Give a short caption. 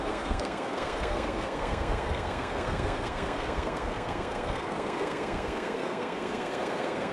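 Steady rush of a fast river current running over stones.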